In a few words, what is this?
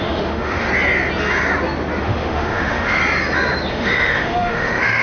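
birds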